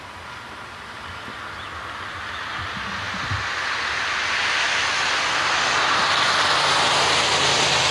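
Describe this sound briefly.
Two cars passing along a snowy road, the hiss of tyres swelling up and fading away each time.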